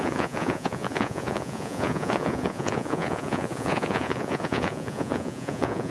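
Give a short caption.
Wind buffeting the microphone on a rigid-hull inflatable boat under way, with the boat's engine and water noise underneath.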